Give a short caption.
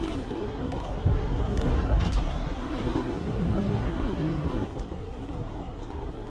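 Mountain bike rolling on pavement, picked up by a handlebar-mounted action camera.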